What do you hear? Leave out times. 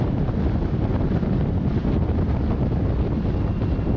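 Wind rushing over the microphone of a camera on a moving motorcycle at road speed, a steady loud rumble with road and engine noise underneath.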